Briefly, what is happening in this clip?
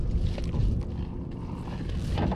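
Wind buffeting the microphone while a cast net loaded with pilchards is hauled up out of the water and lifted onto a kayak, water splashing off the mesh.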